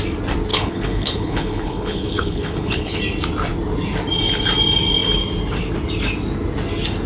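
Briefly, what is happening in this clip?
Eating by hand: fingers mixing rice with dal and curry on a plate, with small wet clicks and squelches, and chewing, over a steady low hum.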